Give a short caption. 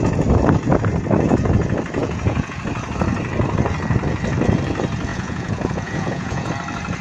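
Engine of a walk-behind two-wheel hand tractor running steadily under load as it tills a flooded rice paddy, its cage wheels churning through the mud.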